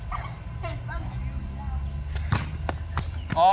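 A basketball striking hard once, a single sharp smack about three quarters of the way through, over a low steady background rumble.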